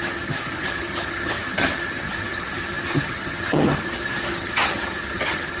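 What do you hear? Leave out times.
A broom sweeping a tiled floor over a steady hiss.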